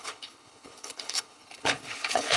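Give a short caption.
Paper trimmer being set down and positioned on a craft mat: a few faint clicks.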